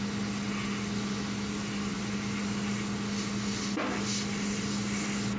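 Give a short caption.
Airbrush spraying paint.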